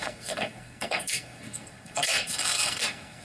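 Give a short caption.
Footsteps and small knocks and rustles on a hardwood floor as someone walks across a room.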